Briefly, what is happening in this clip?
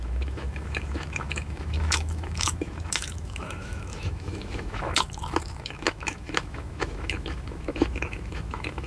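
Close-miked chewing of fresh fruit pieces from a skewer (blackberry, cucumber, strawberry). Many sharp, wet crunches and mouth clicks come at irregular intervals.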